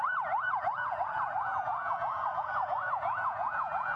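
Several police sirens sounding together in a fast yelp, each sweeping up and down about three times a second.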